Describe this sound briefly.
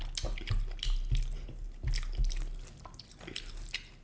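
Close-miked wet chewing and lip smacking of kadhi chawal (rice in sour yogurt kadhi) eaten by hand in big mouthfuls, with a few louder sharp smacks spread through.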